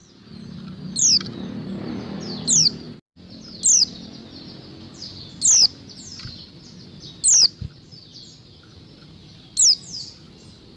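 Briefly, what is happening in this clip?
Female white-eye (pleci) calling.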